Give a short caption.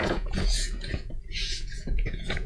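Pages of a clothbound hardback book being turned and handled: irregular papery rustles and crinkles.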